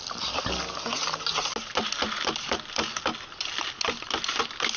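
Wire whisk stirring batter in a stainless steel bowl, then, from about two seconds in, a julienne peeler scraping down a raw carrot in quick repeated strokes.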